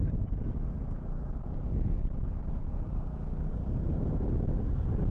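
Motorcycle running while being ridden, heard as a steady low rumble of engine and wind.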